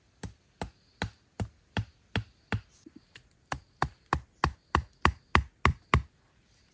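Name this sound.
machete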